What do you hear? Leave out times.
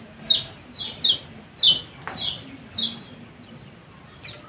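Kecial kuning, a Lombok white-eye, calling.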